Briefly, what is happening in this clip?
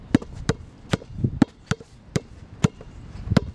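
Basketball being dribbled on an outdoor hard court.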